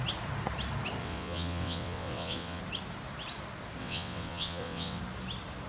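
A small animal chirping: short, high, rising chirps repeated evenly, about two to three a second, over a faint low hum.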